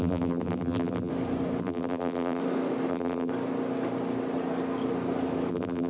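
Steady drone of an idling engine: one even hum that holds its pitch throughout, with a faint click about half a second in.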